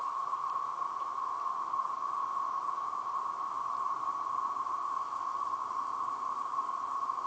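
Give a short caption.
Mass chorus of 13-year periodical cicadas (Brood XIX): a loud, steady, unbroken whine, with a few faint clicks.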